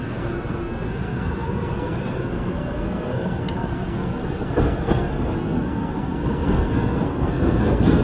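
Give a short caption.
Subway train running through a tunnel: a steady rumble of wheels on rail under the electric traction motors' whine.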